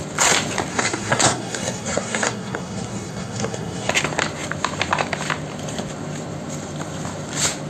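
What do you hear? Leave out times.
Brown kraft-paper envelope being handled and torn open along its sealed flap.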